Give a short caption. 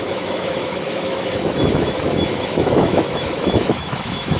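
Steady industrial machinery noise in a power plant.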